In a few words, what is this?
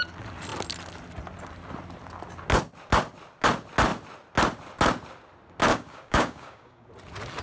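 pistol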